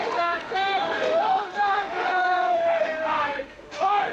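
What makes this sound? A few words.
crowd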